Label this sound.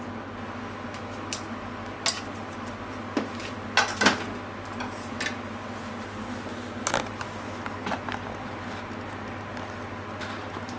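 dishes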